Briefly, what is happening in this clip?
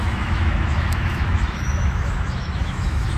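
Wind rumbling on the microphone, with a few faint bird chirps.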